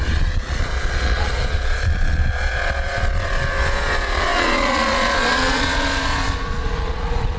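Petrol engine and propeller of a giant-scale radio-controlled Piper J-3 Cub model making a low pass. The engine drone is loudest about four and a half to five and a half seconds in, then drops in pitch as the plane flies away. A heavy low rumble of wind buffets the microphone throughout.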